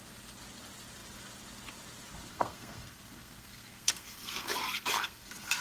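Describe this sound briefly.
Ackee and saltfish being stirred in a frying pan.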